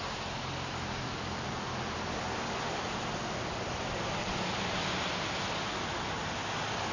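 Steady, even hiss of outdoor background noise, with a faint low hum beneath it.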